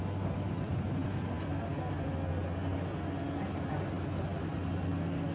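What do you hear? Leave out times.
Caterpillar 336 hydraulic excavator's diesel engine running steadily under load as the machine swings and works its boom.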